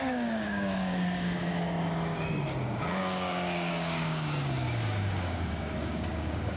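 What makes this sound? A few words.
car engine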